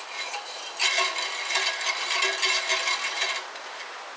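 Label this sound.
bandsaw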